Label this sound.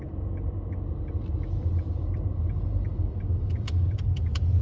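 car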